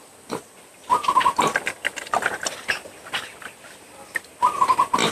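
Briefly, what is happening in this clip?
Fish amino acid poured from a plastic dipper through a funnel into a plastic bottle, glugging and splashing in uneven spells with short pauses between.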